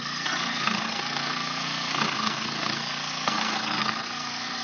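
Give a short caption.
Small electric motor of a Unimat 1 toy machine running with an end mill cutting into a softwood block, a scratchy cutting noise over the motor's whine, its pitch wavering up and down as the cut loads it.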